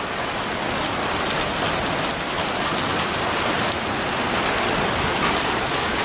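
Heavy rain falling steadily, an even dense hiss of drops on the ground and surfaces.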